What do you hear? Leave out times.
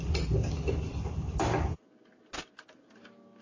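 Plastic zip ties being handled and cinched around the golf cart's metal roof strut: rustling and scattered clicks.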